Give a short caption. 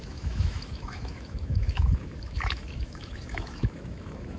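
Hands digging and squelching through wet pond mud and matted grass roots: irregular wet squelches, small splashes and dribbles of water, with a few low thumps.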